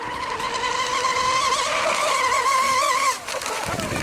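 1/8-scale RC hydroplane's motor running flat out, a high whine that grows louder as the boat passes, then drops away sharply about three seconds in.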